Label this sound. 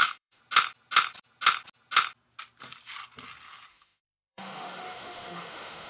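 sanding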